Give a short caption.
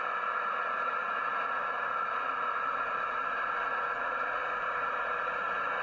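Radio-controlled Hitachi ZX135US model excavator running while it digs and swings, picked up by a camera mounted in its cab: a steady whine with several constant tones that does not change.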